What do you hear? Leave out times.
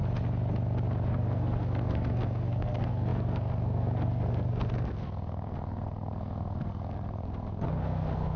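Motorcycle engine running steadily at road speed, with road and wind noise. Its low note jumps to a different pitch abruptly several times.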